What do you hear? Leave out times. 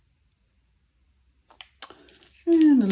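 Plastic squeeze bottles of acrylic pouring paint being handled, squeezed and set down: a few sharp knocks.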